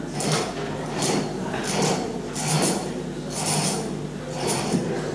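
Stage curtain being drawn open, its runners rasping along the overhead track in a series of pulls, about one a second.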